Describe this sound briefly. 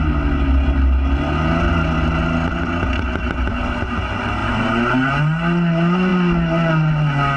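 Honda NSR50's 49 cc two-stroke single-cylinder engine running under way, its revs rising and falling repeatedly as the throttle is opened and closed.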